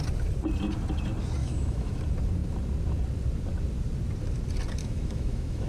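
Steady low rumble of outdoor background noise, with a few faint brief ticks and a short sound about half a second in.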